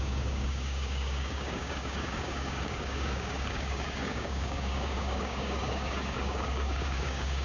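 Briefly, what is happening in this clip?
Single-engine propeller airplane's engine and propeller droning steadily in cruise, heard from inside the cockpit.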